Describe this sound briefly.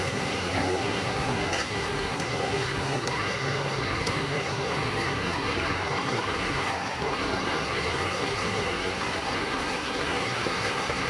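Universal DTC445 tractor's diesel engine running steadily at a constant speed while it drives a rear-mounted rotary drum mower across grass.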